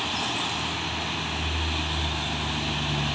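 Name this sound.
truck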